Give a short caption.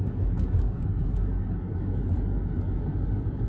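Steady low rumble of a car on the road: engine and road noise with no distinct events.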